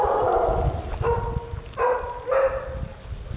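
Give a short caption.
Pet stroller wheels rolling over rough, gritty pavement with a low uneven rumble.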